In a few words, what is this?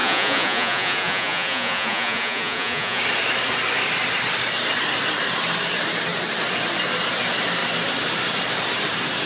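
toy train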